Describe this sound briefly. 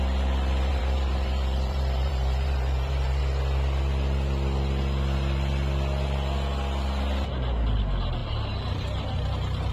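Tractor diesel engine running hard under heavy load, its exhaust smoking black as it drags a weighted sled, holding one steady pitch.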